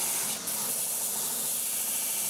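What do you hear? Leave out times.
Shoe repair work on a leather shoe: a hand tool scraping at the sole on an iron last.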